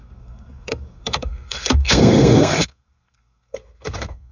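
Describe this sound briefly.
Hand tools and hard plastic dash trim being handled while bolts are taken out of a car dashboard.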